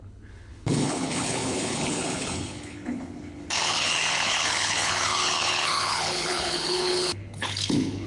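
Water running from a washroom tap into a sink, starting abruptly about a second in and cutting off sharply after about six seconds, with a steady electric-toothbrush buzz in its second half. A couple of sharp knocks near the end.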